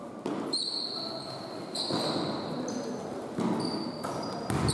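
A basketball bouncing on a hardwood court, with several short high-pitched squeaks of players' sneakers on the floor in between.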